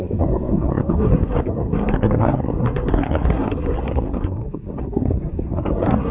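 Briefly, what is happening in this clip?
Wind buffeting the phone's microphone: a steady, loud low rumble that flutters unevenly.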